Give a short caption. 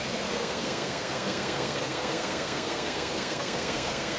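Steady, even rushing noise like running or falling water, unchanging throughout.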